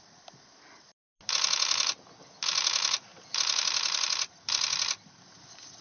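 A camcorder's zoom motor whirring in four short, loud bursts, with a fine ratcheting texture from its gears. Just before the first burst the sound cuts out completely for a moment.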